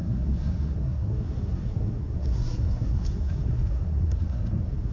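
Ram pickup truck driving at about 20–25 mph, heard from inside the cab: a steady low rumble of engine and road noise.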